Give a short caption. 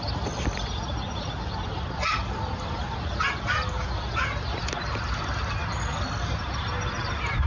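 Scattered short bird chirps and sharp chip notes from small songbirds.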